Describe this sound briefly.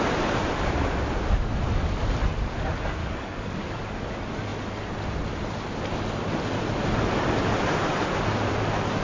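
Waves churning and wind buffeting the microphone.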